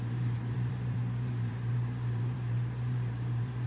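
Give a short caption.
Steady low machine hum, like a fan running, with a few short sharp clicks as wires and pliers are handled.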